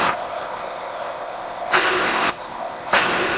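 Flexible-shaft drain cleaner's drill motor spinning the cable inside a blocked drain pipe in three short bursts that start and stop abruptly, over a steady lower hum.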